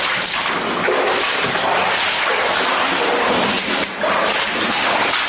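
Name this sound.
splashing water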